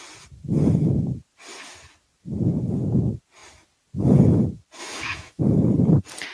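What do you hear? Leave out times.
A woman's heavy breathing from exertion, picked up close by a headset microphone.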